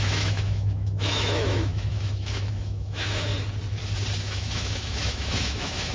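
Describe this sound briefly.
Nylon pump bag being squeezed to push air into an Exped sleeping mat: fabric rustling and crinkling over a steady hiss of rushing air.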